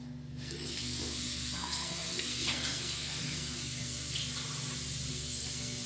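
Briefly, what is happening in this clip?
Water running from a single-lever bathroom tap into a ceramic sink.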